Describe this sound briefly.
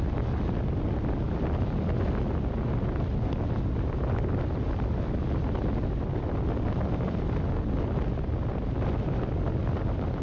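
Steady wind noise on a GoPro's microphone during a drive, a continuous low rumble with no distinct engine note.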